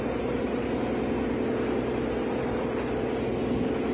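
Ferry's engine running with a steady, even drone.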